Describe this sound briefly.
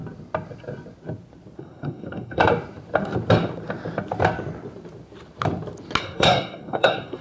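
Irregular metal clunks, clicks and scraping as a pump motor is set down on its cast-iron volute and shifted to line its bracket up with the studs.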